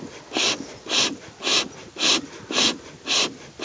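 Bee smoker bellows squeezed over and over, about two puffs of air a second, each a short hiss forced through the smoker. The smoker is lit and putting out thick smoke.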